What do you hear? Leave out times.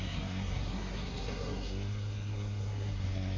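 Komatsu D30P bulldozer's diesel engine working under load while pushing soil, its note rising and falling repeatedly as each push is made.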